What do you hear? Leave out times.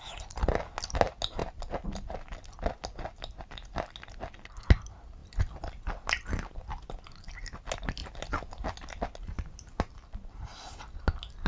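Close-miked mouth sounds of eating a creamy dessert off a spoon: wet chewing and smacking with many small crunches and clicks, coming irregularly throughout.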